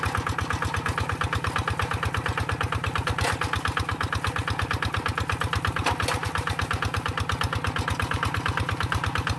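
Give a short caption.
The single-cylinder diesel engine of a two-wheeled hand tractor runs steadily under load as its iron cage wheels drag a plough through wet paddy soil. A few sharp knocks stand out over the engine's rapid, even firing.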